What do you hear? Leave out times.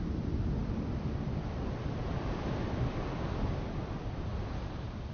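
Sea surf churning and breaking over rocks: a steady rushing wash with a deep rumble beneath, swelling and easing several times.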